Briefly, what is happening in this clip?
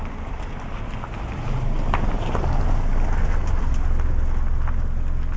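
A car driving slowly past close by.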